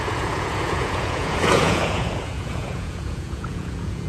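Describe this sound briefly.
Small waves washing onto a sandy beach.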